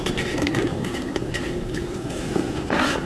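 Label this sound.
book pages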